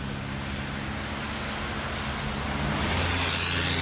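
A small hatchback's engine running steadily as the car approaches, then passing close near the end with a louder engine note and rushing tyre noise.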